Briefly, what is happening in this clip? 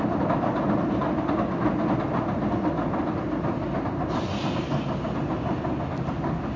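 Southend Pier Railway train running along the pier.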